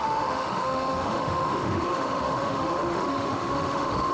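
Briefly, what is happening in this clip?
Sur-Ron X electric dirt bike riding along, its electric motor whining.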